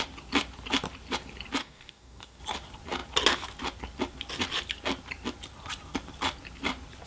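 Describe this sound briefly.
Close-miked chewing and crunching of mouthfuls of Chinese takeout food, a steady run of small wet clicks.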